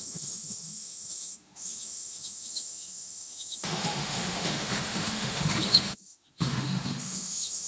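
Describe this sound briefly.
Ducklings peeping in short high chirps over a steady high insect drone.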